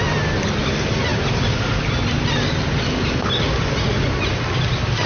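Outdoor ambience: a steady low rumble with faint, high, thin chirps and squeaks scattered through it, and a single short click about three and a half seconds in.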